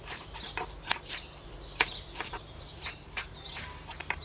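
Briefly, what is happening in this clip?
Knife cutting and dicing an apple on a cutting board.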